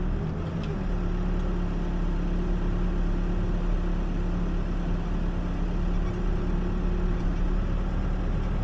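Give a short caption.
Backhoe's diesel engine running steadily, heard from inside the cab, its pitch dipping briefly a few times.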